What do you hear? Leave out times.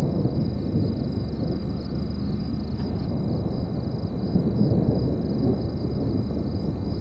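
Outdoor storm sound under a severe thunderstorm.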